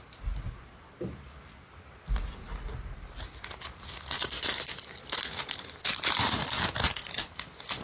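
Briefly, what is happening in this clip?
Foil booster pack wrapper crinkling and tearing open in two bouts of loud rustling, with quieter handling of cards between.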